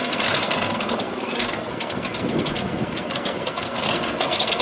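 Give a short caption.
DHC-2 Beaver floatplane's nine-cylinder Pratt & Whitney R-985 radial engine running with a lumpy, pulsing beat.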